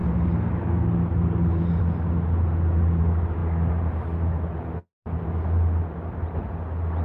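Steady outdoor vehicle and traffic noise: a low engine-like hum under a rushing haze. The sound cuts out completely for a moment about five seconds in.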